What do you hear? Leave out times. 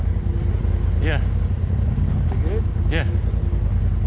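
Polaris RZR Turbo side-by-side engine running.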